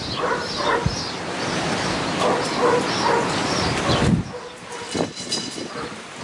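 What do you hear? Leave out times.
Wind on the microphone with birds chirping over it in quick repeated notes.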